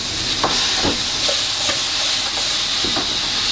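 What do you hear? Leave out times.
Pork curry with roselle leaves sizzling and hissing in the cooking pot.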